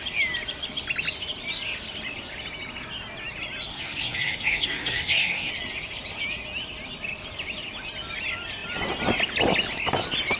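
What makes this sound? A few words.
birds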